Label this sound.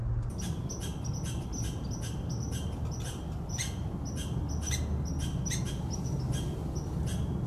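animal chirps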